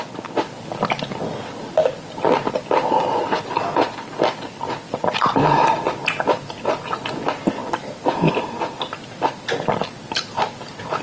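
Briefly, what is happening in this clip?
Close-miked biting and chewing of black grapes pulled from a bunch: a dense run of short crunches and clicks, some louder bites standing out.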